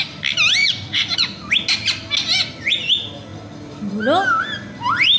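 Indian ringneck parakeet calling: a quick series of short, high chirps and squawks, with a rising whistled note about two and a half seconds in and another near the end.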